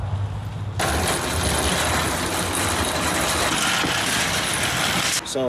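A line of nested metal shopping carts pushed across an asphalt parking lot, rattling continuously from about a second in until it stops suddenly near the end.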